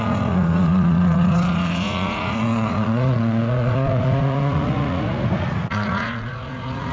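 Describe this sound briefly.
BMW E30 rally car's engine revving hard, its pitch climbing and dropping again and again as the car is driven flat out.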